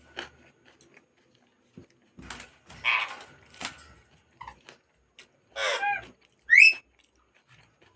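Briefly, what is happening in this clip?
Close-up eating sounds: moist chewing and smacking with sharp crunchy bites.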